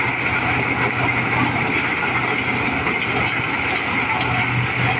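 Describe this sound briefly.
Mobile diesel-powered corn sheller running steadily under load, shelling unhusked corn cobs: a loud, constant mechanical din of engine and threshing drum, with kernels pouring out of the chutes.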